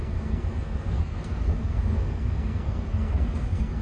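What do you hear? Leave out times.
Airport people-mover train running along its elevated guideway, heard from inside the car: a loud, steady low rumble with a few faint clicks and rattles.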